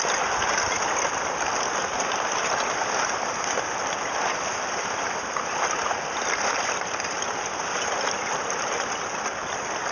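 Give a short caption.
Spring lake ice breaking up and moving out: the loose ice crystals shift and grind together in a steady crackle of many small ticks.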